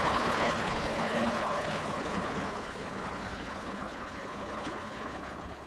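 1962 AEC Mammoth Major eight-wheel lorry's diesel engine running as the lorry drives past and pulls away, loudest at first and fading steadily as it goes.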